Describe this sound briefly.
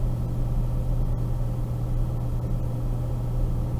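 Steady low electrical hum with a faint hiss over it, unchanging throughout.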